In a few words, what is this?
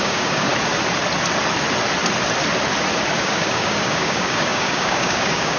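noise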